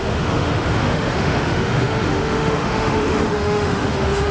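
Loud, steady rumble of passing vehicles, with a faint engine tone that sinks slowly in pitch.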